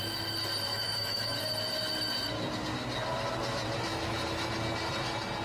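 Automated metal-machining machine running while cutting a metal furniture-handle part, with a steady high-pitched squeal from the cutting. About two and a half seconds in the high squeal drops away, leaving a lower steady hum and the running noise.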